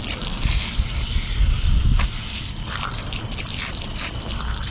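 Water from a garden hose nozzle spraying onto a bait-tank filter pad lying on grass, a steady hiss and splatter as the dirt is rinsed out of the pad.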